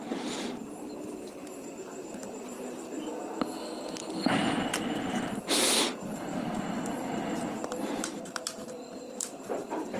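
Hands handling a smartphone while its back cover is being worked loose: faint scraping and a few small clicks, with one short, louder scrape about six seconds in.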